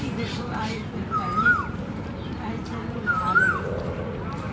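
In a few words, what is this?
dog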